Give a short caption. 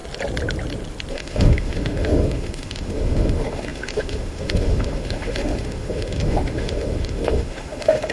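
Muffled sound of seawater heard through a submerged camera.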